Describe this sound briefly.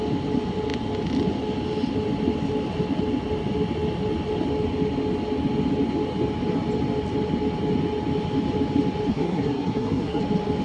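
Airbus A320 cabin noise from a window seat over the wing, on the descent: a steady rush of airflow and engine noise with two steady hums, one low and one higher.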